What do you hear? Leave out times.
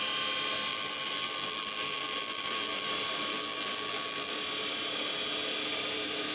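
Large 6 kW DC motor running steadily at speed with a steady whine of several held tones.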